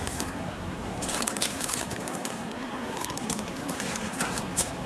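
Thin plastic packaging crinkling as a sealed plastic bag is handled and shaken, in irregular bursts of crackle: a cluster at the start, another about a second in, and lighter rustles later.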